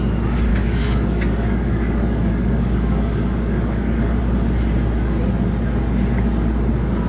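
Steady low rumble of background noise, even in level throughout, with a few faint clicks about a second and a half to a second in.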